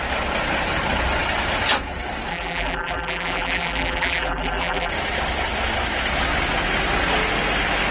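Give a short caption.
Heavy diesel engine running steadily at idle.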